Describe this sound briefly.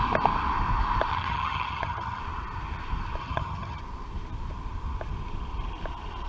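Wind noise on a bicycle-mounted camera's microphone while riding, rising and falling in several swells.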